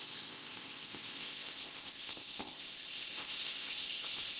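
Kitchen faucet running a steady stream of water into the sink and onto a crab, with a few faint knocks about halfway through and near the end.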